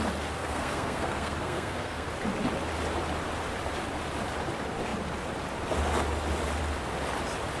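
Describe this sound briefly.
Calm sea washing against a rocky shore, a steady wash of small waves that swells gently now and then. Low wind rumble on the microphone comes and goes underneath.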